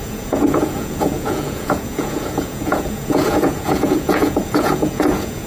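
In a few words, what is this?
leaf blower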